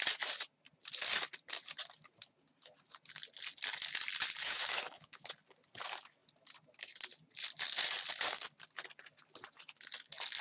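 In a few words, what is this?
foil wrapper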